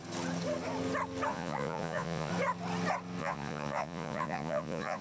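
Pit bulls barking and yipping in rapid, agitated bursts, about three a second, as they go at a running gas lawn mower. The mower's small engine drones steadily underneath.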